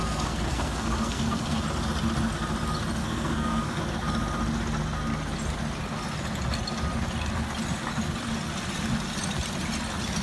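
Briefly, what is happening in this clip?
Heavy diesel machinery running steadily: a wheel loader working beside a Powerscreen Warrior mobile rubble screener.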